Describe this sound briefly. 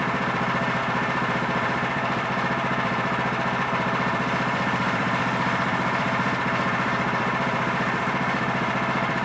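Woodland Mills HM126 sawmill's gas engine running steadily, unloaded with the blade out of the cut.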